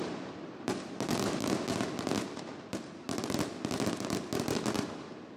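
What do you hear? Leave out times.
Fireworks display.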